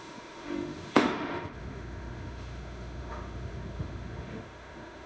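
A single sharp bang about a second in, then the steady low running of a JCB loader's engine.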